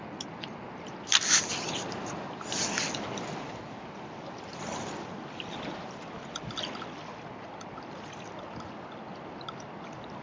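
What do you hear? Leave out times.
Water sloshing and splashing.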